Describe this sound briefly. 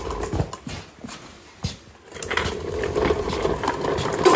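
Wooden caster dolly loaded with a car battery and power inverter being handled and shifted on a concrete floor: rumbling and clatter.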